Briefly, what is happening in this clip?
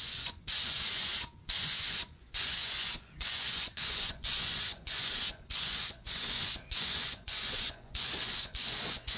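Gravity-feed spray gun hissing as it sprays coating onto small gun parts.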